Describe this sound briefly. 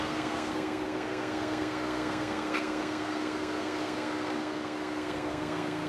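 Ford Bronco running as it crawls slowly along a dirt trail: a steady engine hum under a constant hiss, with a few faint clicks.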